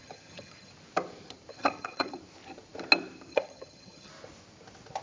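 Spanner clicking and clinking against a hydraulic fitting on a tractor's power steering pump as the fitting is worked loose: about half a dozen short, separate metal knocks, one ringing briefly.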